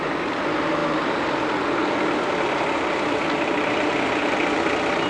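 Minivan engine running steadily as the van pulls up and stops.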